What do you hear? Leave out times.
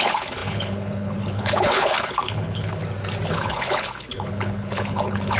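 Giantex EP23113GB top-loading washing machine washing: the pulsator motor hums in short spells.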